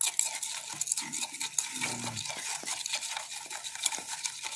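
Glass stirring rod stirring salted crushed snow in a glass beaker: rapid, uneven scraping and clicking of the rod against the glass and the icy slush as the salt is worked in.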